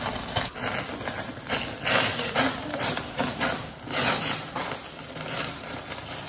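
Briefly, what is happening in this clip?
Pork on a metal skewer roasting directly in a gas stove burner's flame: fat crackling and spitting with many small rapid pops over a steady hiss.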